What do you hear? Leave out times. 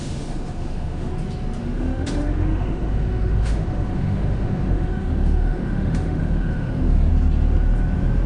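Scania Citywide LFA articulated bus, compressed-natural-gas engine and driveline, heard from inside the cabin as it drives.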